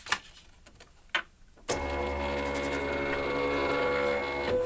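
Silhouette Cameo 3 cutting machine's roller motor running steadily for about three seconds as it feeds the cutting mat through, a whine made of several steady tones, with a higher tone just before it stops. Before it, light clicks and rustling as the mat is lined up at the rollers.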